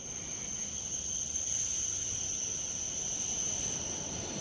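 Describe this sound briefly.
A Hokuriku Shinkansen Hakutaka bullet train pulling into the platform.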